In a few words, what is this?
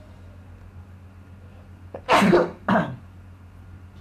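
cough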